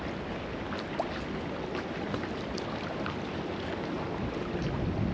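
Small wind-driven lake waves lapping and splashing against a concrete jetty, under a steady wash of wind. Faint short ticks and splashes are scattered through it.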